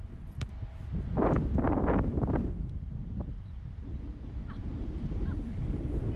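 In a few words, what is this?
wind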